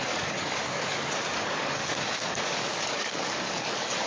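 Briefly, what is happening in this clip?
Torrential rain pouring onto loose gravel stones: a dense, steady hiss with scattered sharper drop hits now and then.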